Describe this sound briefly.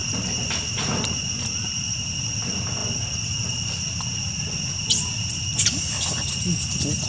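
Steady drone of insects, several constant high tones at once.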